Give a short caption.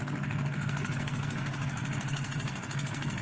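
Kubota two-wheel walking tractor's single-cylinder diesel engine running steadily under load while pulling a disc plough through the soil.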